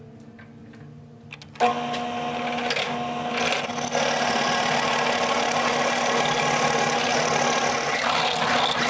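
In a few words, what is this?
drill press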